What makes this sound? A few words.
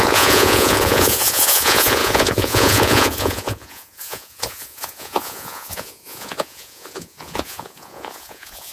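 plastic bag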